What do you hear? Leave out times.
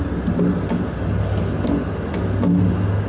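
Small magnetic balls clicking as they snap one at a time onto a ring of other magnetic balls.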